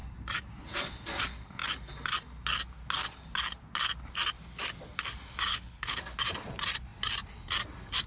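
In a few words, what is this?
brick jointer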